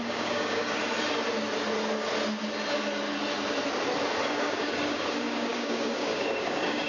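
Autorack cars of a freight train rolling past, steel wheels on the rails making a steady rolling noise, with faint steady squealing tones over it.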